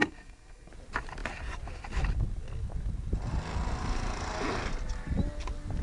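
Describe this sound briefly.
Rubbing and rumbling noise from a small keychain camera's microphone being handled against skin and clothing, with scattered knocks.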